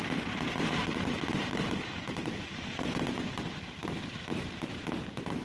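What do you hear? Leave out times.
Fireworks display.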